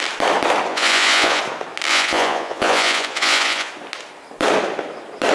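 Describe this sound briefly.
Fireworks going off in quick succession.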